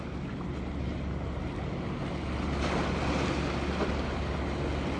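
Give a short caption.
Wind buffeting the microphone over washing sea water, swelling in several gusts, with a low, steady engine drone underneath.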